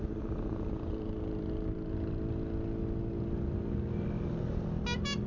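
Honda CBR600RR inline-four engine running at a steady cruise, under a constant low rumble of wind and road noise on the bike-mounted microphone. Two short horn beeps come near the end.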